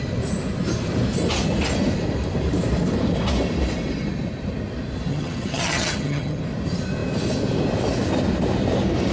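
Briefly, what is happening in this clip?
CSX freight train's tank cars rolling past at close range.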